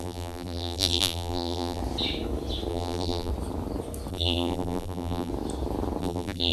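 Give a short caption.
Mother cat purring steadily, a low continuous rumble like a distant motorcycle passing. Purring of this kind is a sign of contentment.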